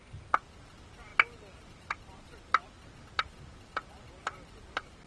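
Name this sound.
wiffle ball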